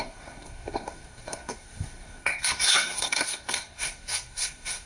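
Metal lightsaber hilt sections being screwed together by hand. Soft handling noise at first, then from about halfway a regular run of quick scraping clicks, about five a second, as the threads turn.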